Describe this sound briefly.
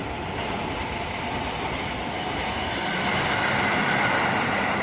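A Seibu 9000 series electric train passing close by: running noise of wheels on rail and the motors.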